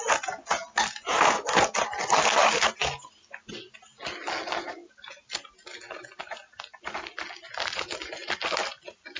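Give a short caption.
Foil balloons crinkling and rustling as they are handled while a latex modelling balloon is tied around their corners, with scattered small taps. It comes in irregular spells.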